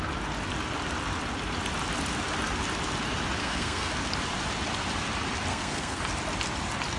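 Steady wind rumble on the microphone mixed with outdoor road-traffic noise, with a few faint clicks near the end.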